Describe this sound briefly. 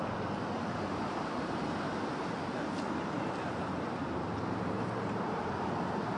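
Street traffic: a steady rumble of passing cars that slowly grows louder.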